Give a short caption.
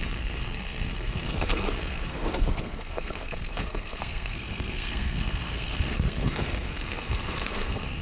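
A mountain bike descending a dirt trail at speed: wind buffeting the action camera's microphone, tyre noise on dirt, and the bike rattling and knocking over bumps and roots.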